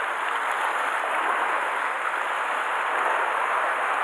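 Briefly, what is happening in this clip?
Sea water washing and swirling against shoreline rocks: a steady rushing noise.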